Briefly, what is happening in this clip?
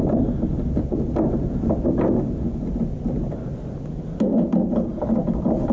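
A hand screwdriver driving a screw through a ceiling fan mounting bracket into an electrical box.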